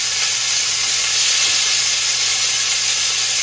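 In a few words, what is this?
frying meat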